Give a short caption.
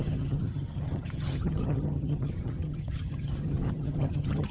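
Wind buffeting the microphone over choppy lake water slapping an aluminium boat hull, a steady heavy rumble with scattered knocks.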